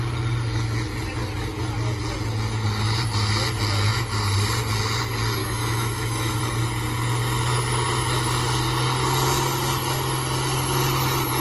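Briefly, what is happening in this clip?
New Holland TM120 tractor's diesel engine running hard at full throttle as it pulls the sled.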